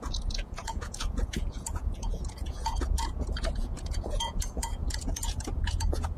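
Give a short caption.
Wooden chopsticks clicking and scraping against a ceramic bowl, many quick irregular taps, as the last rice is gathered from the bowl.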